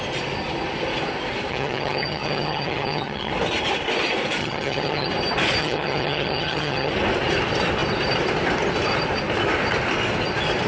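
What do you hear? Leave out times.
Large Kobelco SK500LC crawler excavators running, their steel tracks clanking and squealing over a steady engine hum.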